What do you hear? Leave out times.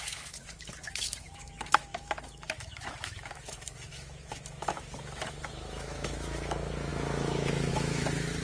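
Scrubbing inside a top-loading washing machine's tub.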